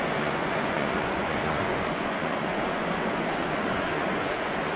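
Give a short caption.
A steady, even rushing noise that holds at one level throughout.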